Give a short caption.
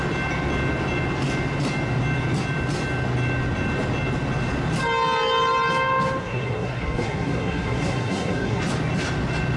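Metra push-pull commuter train of bilevel cars passing close at speed: a steady rumble with the clickety-clack of wheels over rail joints.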